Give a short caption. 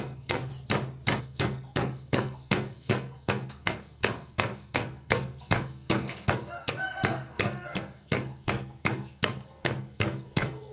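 Wooden pestle pounding red chilies and garlic in a wooden mortar.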